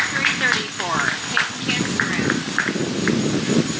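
Indistinct voices of people talking, with a low background murmur and a series of short, high-pitched chirps in the second half.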